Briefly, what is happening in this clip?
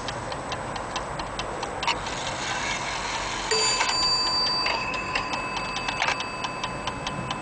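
Zaanse weight-driven wall clock ticking, with a few separate clicks from the movement.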